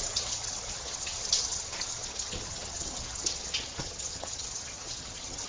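Shower spray running steadily, with a low hum underneath.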